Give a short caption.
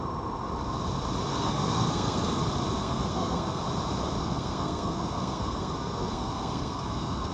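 Steady background noise with a vehicle passing.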